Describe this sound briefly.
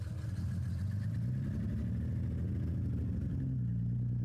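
Classic Nissan Skyline C110 'Kenmeri' engine revving up and easing off several times as the car drives through a lot.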